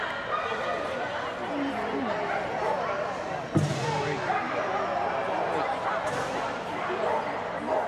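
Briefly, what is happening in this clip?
A dog barking and yipping at intervals as it runs an agility course, over a steady background of echoing voices in a large indoor arena.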